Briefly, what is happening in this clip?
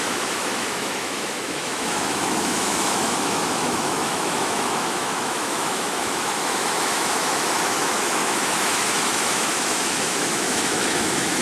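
Small waves washing up and draining back over a sandy beach, a steady wash of surf.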